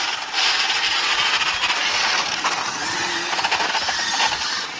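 RC car running fast over coarse asphalt, heard close up: a loud, steady tyre-and-road hiss scattered with small clicks and rattles of grit.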